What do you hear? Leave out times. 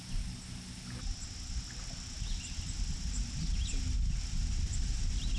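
Outdoor lake ambience.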